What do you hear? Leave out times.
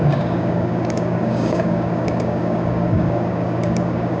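Scattered light clicks of a computer keyboard and mouse over a steady low hum.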